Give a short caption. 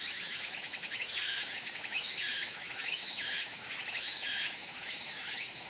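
Dense chorus of insects singing outdoors in summer: a steady, high, shrill buzz made of fast pulses.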